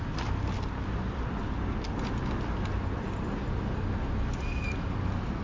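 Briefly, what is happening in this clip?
Fat-tire e-bike riding in traffic: wind and road rumble with a steady motor hum.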